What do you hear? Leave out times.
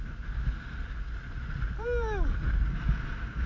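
Wind buffeting a helmet-mounted camera's microphone as skis slide and scrape over wind-packed snow.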